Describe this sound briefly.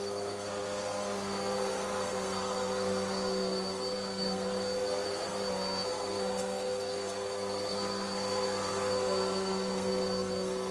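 Vax Zoom Pet U87-ZM-P upright vacuum cleaner with an 1800 W motor, running steadily while being pushed back and forth over carpet: a steady motor hum with a thin high whine, wavering slightly a few times as the machine is moved.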